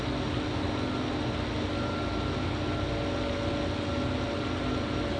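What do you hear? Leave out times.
Tiered stone fountain: water raining from its upper bowl into the pool, a dense, even splashing patter of drops.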